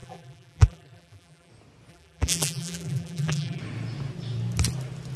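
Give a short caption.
Hands handling food containers and produce: a few sharp knocks and clicks.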